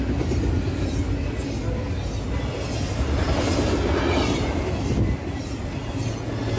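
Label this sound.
freight train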